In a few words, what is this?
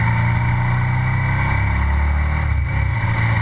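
motorcycle engine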